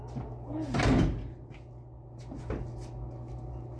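A car door slammed shut once, about a second in, over a steady low hum.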